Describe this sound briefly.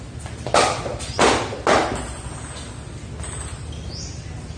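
Table-tennis ball clicking between points.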